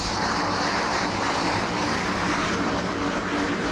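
A steady low mechanical hum with a rumbling noise, as from a motor or engine running.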